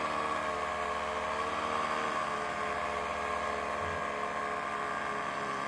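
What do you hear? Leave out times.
Paramotor engine running steadily in flight, its pitch easing down and up again a few times.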